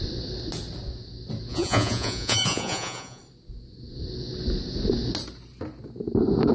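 Handling noise from a phone camera carried through a kitchen: a rustling scrape about halfway, then several sharp knocks and clatter near the end as it is set down on the counter.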